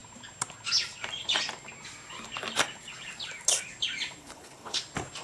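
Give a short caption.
Small birds chirping in quick, repeated short calls, with a few sharp clicks from plastic cups and a plastic bottle being handled.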